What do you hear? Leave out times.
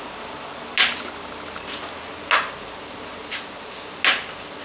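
Kitchen knife slicing through a block of cold butter and tapping down on a plastic cutting board.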